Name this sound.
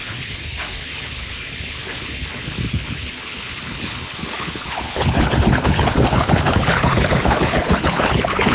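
water splashing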